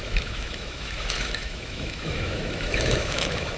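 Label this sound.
water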